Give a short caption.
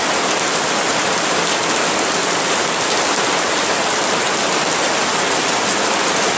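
Heavy rain falling steadily on a roof, an even, dense hiss.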